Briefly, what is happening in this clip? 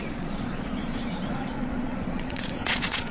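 Hands handling a hollow plastic toy egg: a few sharp plastic clicks and knocks.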